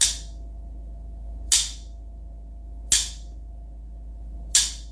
Sound effects > Objects / House appliances
FOODKware-Samsung Galaxy Smartphone Metal Tongs, Clack Nicholas Judy TDC
Metal tongs clacking.
clack, foley, metal, Phone-recording, tongs